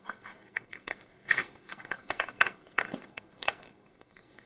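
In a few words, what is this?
plastic parts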